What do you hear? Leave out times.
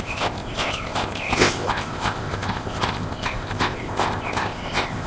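A horse's hooves striking a gravel arena at a trot.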